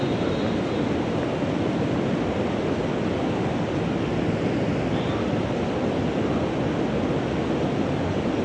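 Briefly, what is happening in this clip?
Steady rushing of river water, an even, unbroken noise with no change in level.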